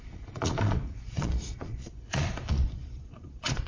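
A steering wheel being fitted onto the splined steering column shaft: about five dull knocks and taps, with the loudest, a sharp knock, a little past halfway.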